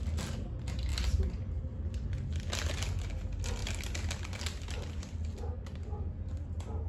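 Paper wrapping being handled and unwrapped around a piece of jewellery, crinkling and rustling in irregular handfuls, busiest about two and a half to four and a half seconds in.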